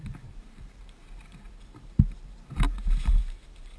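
Dull low thumps and a brief rustle of brush: one thump about two seconds in, then a cluster of thumps with a short rustle about a second later, as a stick carrying a small green snake is handled among ferns.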